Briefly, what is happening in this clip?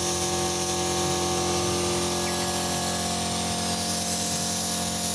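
Gravity-feed paint spray gun hissing steadily as it sprays finish onto a wooden tabletop, over a steady machine hum.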